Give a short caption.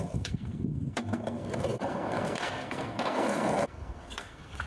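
Skateboard on concrete: wheels rolling, with many sharp clacks of the tail popping and the board landing, and stretches of scraping as the board grinds and slides on ledges.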